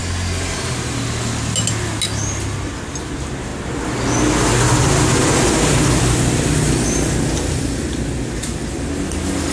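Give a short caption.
A motor vehicle passing on the road.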